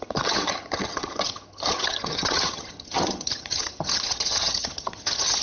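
Clear plastic wrapper on a pack of football trading cards crinkling and tearing as it is peeled open, in irregular crackles with a short pause about one and a half seconds in.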